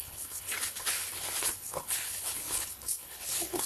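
A paperback picture book being handled close to the microphone: irregular rustles and soft knocks as it is moved and held up, over a low steady hum.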